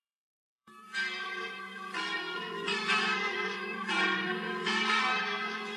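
Church bells ringing a peal, starting about half a second in. Overlapping strikes come roughly once a second, each ringing on into the next.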